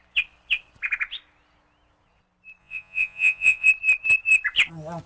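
A songbird calling loudly close by: a few scattered sharp chirps, then, after a short pause, a quick even run of the same steady-pitched chirp, about five a second for two seconds.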